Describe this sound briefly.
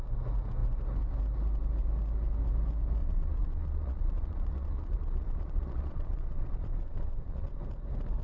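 Loud, steady engine and road rumble of a vehicle on the move.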